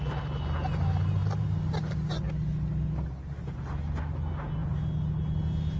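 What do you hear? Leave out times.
Car engine and road noise heard from inside a moving car's cabin.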